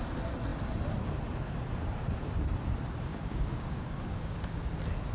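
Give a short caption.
Wind buffeting the microphone of a camera mounted low on a moving Gotway electric unicycle, mixed with the rumble of the wheel on pavement.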